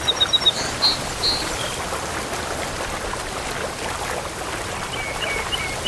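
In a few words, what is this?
ocean ambience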